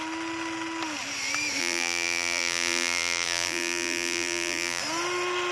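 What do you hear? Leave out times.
Electric motors of a Huina radio-controlled toy excavator whining as it digs, the pitch stepping and gliding up and down as the boom, arm and bucket move.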